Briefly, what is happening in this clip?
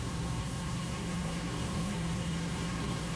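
Steady electrical mains hum with a faint hiss underneath, and nothing else.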